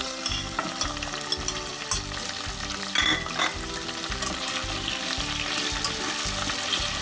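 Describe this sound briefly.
Onion and carrot slices sizzling in hot oil in a stainless steel pan.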